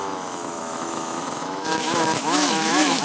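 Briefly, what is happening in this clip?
Husqvarna 542RBS backpack brush cutter's two-stroke engine running at cutting speed, its pitch wavering as the throttle is worked, with a rattle of grass and stems striking the spinning head.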